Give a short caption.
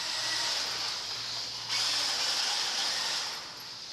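Radio-controlled car driving on a concrete floor.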